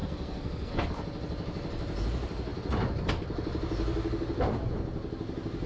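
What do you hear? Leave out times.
Car engine running as the car pulls off the auto ferry, a steady low rumble with a few sharp knocks as it rolls over the steel ramp.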